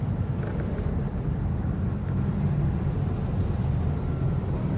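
Steady low rumble of road traffic going by.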